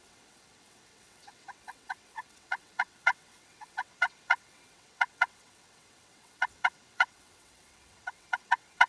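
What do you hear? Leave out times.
Wild turkey yelping: short, sharp calls in groups of two to seven.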